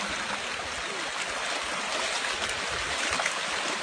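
Fast, muddy stream rushing over rocks: a steady rush of water.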